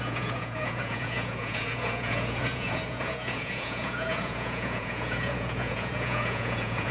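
Sumitomo SH210 hydraulic excavator's diesel engine running steadily under load with a constant low hum as the machine lifts a clump of bamboo in its bucket, with scattered short high squeaks over it.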